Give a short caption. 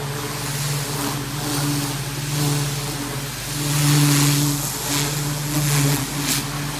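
Pressure washer running, its low motor hum swelling and easing, with the hiss of the high-pressure water jet blasting into soil and weeds in repeated bursts.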